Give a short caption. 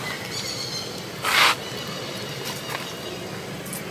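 Macaque eating watermelon.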